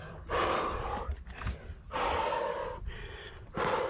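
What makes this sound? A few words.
breathing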